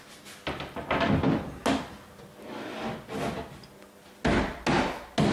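Splashback panel being set against the wall: light scraping and knocking as it is positioned, then four sharp thumps about half a second apart as it is pressed and slapped by hand onto the adhesive.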